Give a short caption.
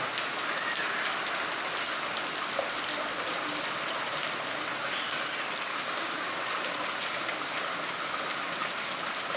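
Steady rain falling into shallow standing water on a paved surface, a dense even patter of drops.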